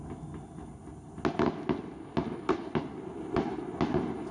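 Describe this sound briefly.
Fireworks display: shells bursting overhead.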